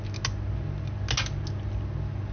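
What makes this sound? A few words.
blade on glass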